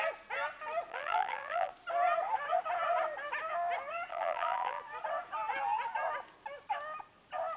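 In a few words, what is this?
hound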